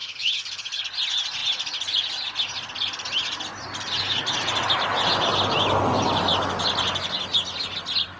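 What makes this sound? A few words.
sparrow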